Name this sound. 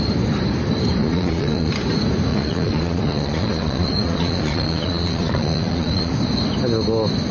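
water, insects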